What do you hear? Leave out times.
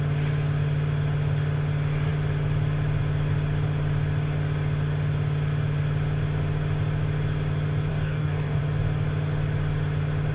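Tow vehicle's engine running steadily under way.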